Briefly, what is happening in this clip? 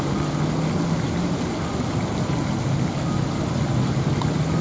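A steady, low, engine-like drone with a slowly wavering hum, as from a motor vehicle running.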